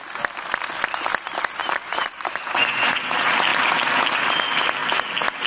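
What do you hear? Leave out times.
Audience applauding, with sharp individual claps close to the microphone over the wash of a large crowd clapping.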